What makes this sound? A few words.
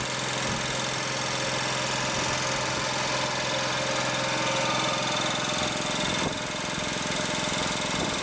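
air compressor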